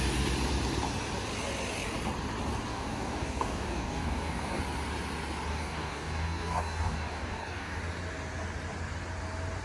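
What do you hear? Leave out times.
Road traffic: a steady rumble of passing cars and heavier vehicles.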